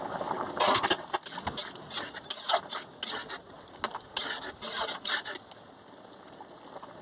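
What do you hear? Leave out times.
Kitchen utensil sounds at a large aluminium pan of chicken stew.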